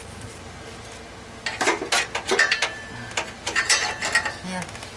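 Metal clinks, knocks and scrapes of an exhaust clamp being fitted onto the car's exhaust pipe joint by hand. They come in a cluster starting a little under two seconds in, with a brief metallic ring among them.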